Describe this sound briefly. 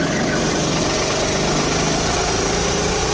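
Four-stroke rental kart engine heard from on board at racing pace. Its note climbs as the kart accelerates and falls away as it slows for corners, several times over, above steady wind and road rumble.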